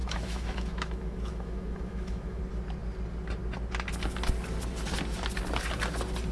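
Scattered light rustles and clicks of the white wrapping sheet under a raw seasoned brisket being handled, over a steady low hum.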